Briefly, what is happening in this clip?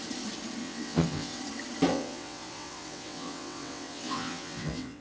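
Water running steadily.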